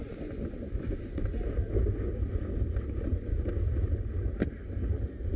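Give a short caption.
Snowboard sliding and scraping over snow at speed, under a heavy rumble of wind buffeting the microphone. A few light ticks sound.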